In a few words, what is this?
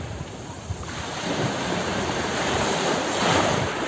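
sea waves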